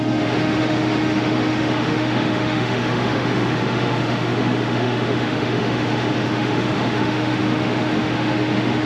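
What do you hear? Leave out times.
Case IH 2388 combine's six-cylinder diesel running steadily.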